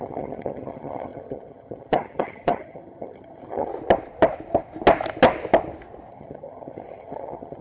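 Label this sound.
paintball marker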